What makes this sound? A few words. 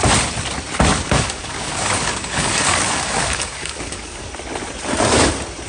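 water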